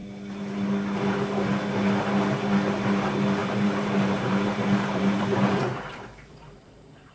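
Bosch WAB28220 washing machine tumbling a wet load: the drum motor hums steadily while water and laundry slosh in the drum. It builds up over the first second and stops about six seconds in, one turn of the wash action.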